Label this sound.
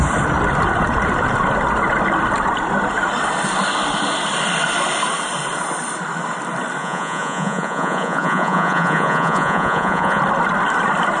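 scuba bubbles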